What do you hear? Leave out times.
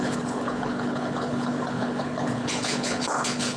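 Steady low machine hum, like a motor running without change.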